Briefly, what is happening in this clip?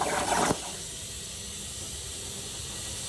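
CNC plasma cutter torch cutting steel plate.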